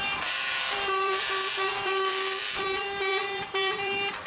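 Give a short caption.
Truck air horns blown in a series of blasts from a passing convoy of trucks.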